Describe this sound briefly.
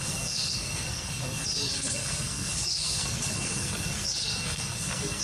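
Outdoor ambience.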